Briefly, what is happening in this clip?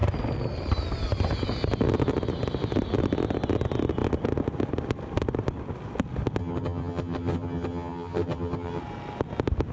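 Aerial fireworks going off in steady succession: deep booms from the shell bursts under dense, continuous crackling and sharp cracks.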